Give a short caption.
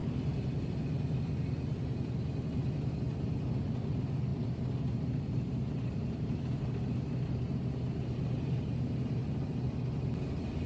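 Fishing boat's engine running steadily under way: a loud, even, low drone, with the churning wake rushing behind the stern.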